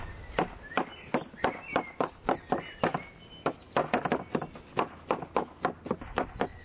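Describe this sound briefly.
Cleaver chopping cooked potatoes on a wooden cutting board.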